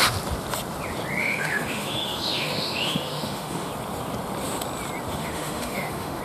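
Weimaraner puppies feeding from metal bowls on grass: faint eating noises and a single bowl knock just after the start. A few short high chirps come a second or two in.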